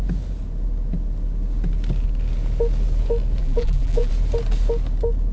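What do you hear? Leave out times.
Car parking-sensor warning beeps.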